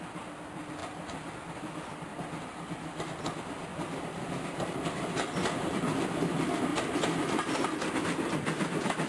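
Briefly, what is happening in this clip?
Steam auto train (a GWR 0-6-0 pannier tank sandwiched between two autocoaches) passing close by, its wheels clicking over the rail joints.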